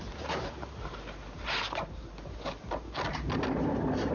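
Paper and handling noise from a large photobook album being flipped and swung about: a few short rustles and clicks, then a longer stretch of rustling and shifting about three and a half seconds in.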